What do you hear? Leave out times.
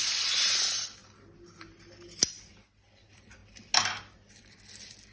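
Rubbing and rustling from handling balloons and slime.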